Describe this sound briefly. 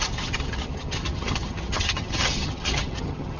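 Steady low hum inside a stopped vehicle's cab, with scattered faint clicks and rustles.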